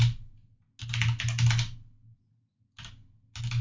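Computer keyboard being typed on in bursts: a short flurry of keystrokes at the start, a longer run of about a second, then two quick flurries near the end.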